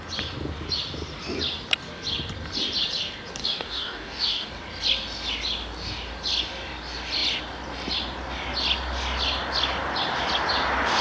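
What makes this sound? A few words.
bird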